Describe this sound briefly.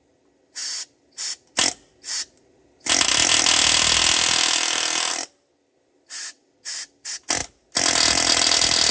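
Pneumatic air hammer hammering on a rivet in a 1964 Ford F100's steel frame, run in bursts.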